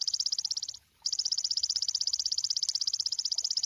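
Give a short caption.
Green katydid (belalang kecek) stridulating in high-pitched, finely pulsed buzzing trills.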